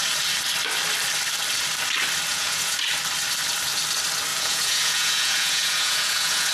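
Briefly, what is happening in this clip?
Raw chicken thighs sizzling in hot walnut oil as they are laid skin side down in a stainless steel pan.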